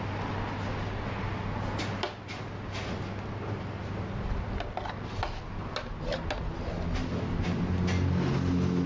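Busy street-stall ambience: a steady low hum with a few sharp clicks and knocks. In the last few seconds a vehicle engine grows louder as it approaches.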